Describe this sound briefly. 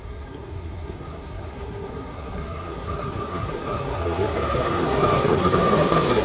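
A freight train hauled by a pair of electric locomotives approaching along the line.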